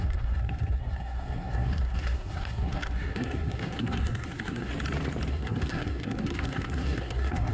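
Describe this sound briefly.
Electric motorcycle ridden slowly over a rough dirt and gravel trail: a heavy rumble of wind and bumps on the camera microphone, tyres crackling over loose stones, and a faint steady whine from the electric drive.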